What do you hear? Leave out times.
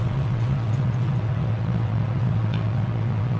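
A truck engine idles steadily.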